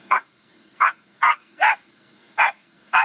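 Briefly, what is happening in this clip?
A West Highland white terrier barking over and over.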